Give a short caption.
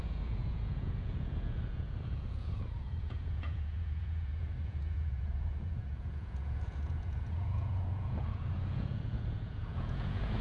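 Motorcycle riding along a street.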